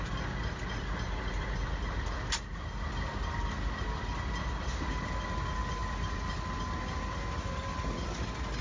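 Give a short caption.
Pacific National NR class diesel-electric locomotives (GE Cv40-9i) running as they move past, a deep steady engine rumble with a thin high whine that dips slightly in pitch and comes back.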